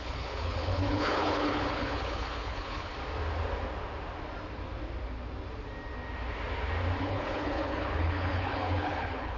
Kirkwall, Orkney Islands, UK - Stairs To Cargo Deck, Lerwick to Aberdeen Ferry, Kirkwall Stopover
Sailing from the Shetland Islands to Aberdeen, the ferry stops at Kirkwall on the Orkneys in the middle of the night. Standing at the top of the stairs down to the cargo deck.
Soundman OKMII/ Olympus LS11
Orkney, Scotland, United Kingdom, 24 August 2012, 00:30